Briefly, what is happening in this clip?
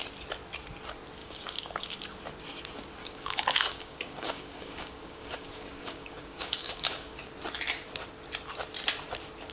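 A person biting and chewing crunchy raw vegetables close to the microphone.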